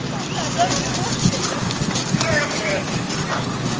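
A horse's hoofbeats on turf as it moves across a grass field, faint and irregular, with indistinct voices in the background.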